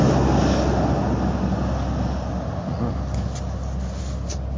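Engine of a trailer-mounted air compressor running steadily with an even low hum, with a few light clicks a little past the middle.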